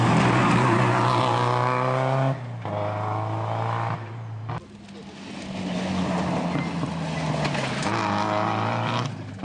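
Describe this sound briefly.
Subaru Impreza rally car's flat-four engine driven hard through corners: the revs climb and drop again and again as it shifts gears and lifts off. The sound breaks off abruptly a few times and picks up on another pass.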